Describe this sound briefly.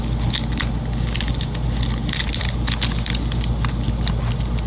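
Clear plastic card-sleeve pages of a ring binder crinkling and crackling as they are handled and turned, in a run of many short, irregular crackles.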